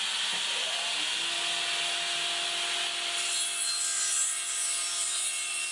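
Table saw running steadily while its blade, tilted to 20 degrees, cuts a bevel along a planed pallet board.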